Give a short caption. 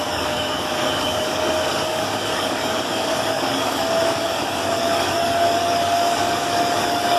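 355 kW, 3.3 kV slip ring induction motor starting uncoupled for a rotation check.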